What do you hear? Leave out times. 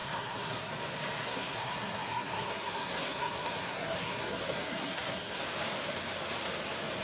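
CSX freight train of autorack cars passing.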